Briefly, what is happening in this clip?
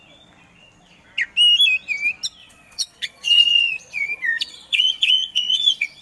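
Oriental magpie-robin (kacer poci) singing loud phrases of rapid chattering notes and whistles.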